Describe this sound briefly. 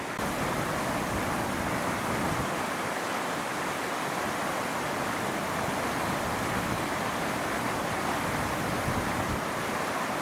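Strong wind blowing, a steady rushing noise with no distinct events.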